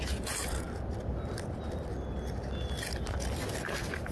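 Light scraping and clicking of fingers among wet riverbank stones and debris: a few short, sharp ticks over a low, steady rumble.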